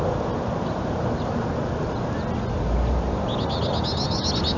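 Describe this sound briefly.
Small finches at a seed feeder calling, lesser goldfinches by their look.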